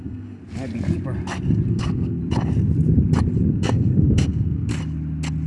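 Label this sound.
stick in gravel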